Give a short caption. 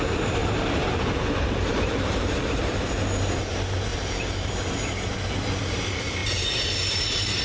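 A long string of autorack freight cars rolling past on a curve: a steady rumble of steel wheels on rail, with wheel flange squeal ringing in high, thin, steady tones that come and go.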